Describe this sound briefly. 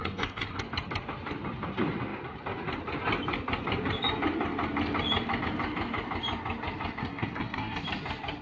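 Eicher 242 tractor's diesel engine running with a steady, rapid chugging beat while it pulls a trolley along a dirt track.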